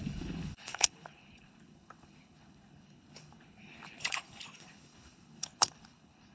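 A low rumble that stops abruptly under a second in, then faint water lapping against a fishing boat's hull with a few sharp clicks, about one, four and six seconds in.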